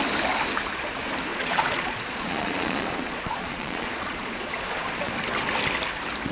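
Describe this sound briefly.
Small lake waves lapping and splashing against flat shore rocks in irregular washes.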